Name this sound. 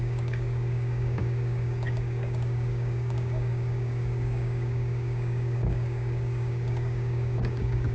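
keyboard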